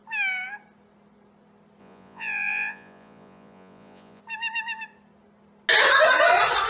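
A white-bellied caique gives three short, high calls about two seconds apart, the first falling in pitch. About five and a half seconds in, a loud, noisy stretch of screeching cuts in.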